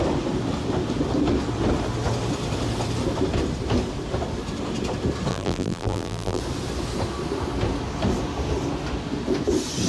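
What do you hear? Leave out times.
Nagano Electric Railway 1000 series 'Yukemuri' electric train (a former Odakyu 10000 HiSE) rolling slowly into the platform, its wheels clacking irregularly over rail joints and points over a low rumble.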